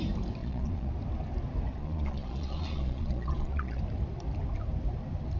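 Steady low rush of river water with faint, scattered ticks from a spinning reel being cranked to retrieve a lure.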